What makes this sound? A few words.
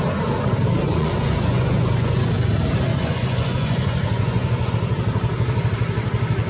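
engine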